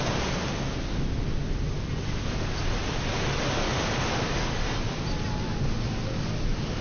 Soundscapes > Urban
AMBSea-Summer Public Beach, waves, kids playing Noon QCF Gulf Shores Alabama Zoom H3VR
The Public Beach in Gulf Shores, Alabama, 12Noon. Adults talking, kids playing, wind, waves, surf.
kids-playing, waves